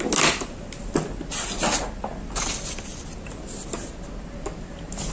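Sheets of paper handled and shifted on a desk: a short sharp rustle about half a second in, then faint scattered rustles and ticks.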